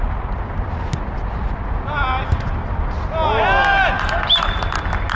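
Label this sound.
football kick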